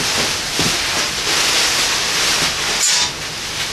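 Thin plastic sheeting rustling and crinkling as it is pulled off and bunched up, with one sharp, louder crackle about three seconds in.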